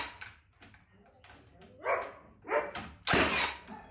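Milwaukee framing nailer driving nails into timber studs: a sharp shot right at the start and a louder one about three seconds in, with quieter handling knocks between.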